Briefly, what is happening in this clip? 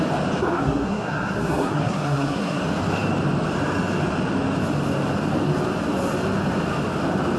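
CNC machining centre milling aluminium with a 16 mm four-flute carbide end mill at high spindle speed: a loud, steady cutting and machine noise with coolant spray inside the enclosure.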